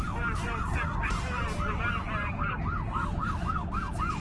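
Emergency vehicle siren in yelp mode, a fast rise-and-fall wail about three and a half cycles a second, over the low rumble of the vehicle driving on the road, heard from inside the responding vehicle's cab.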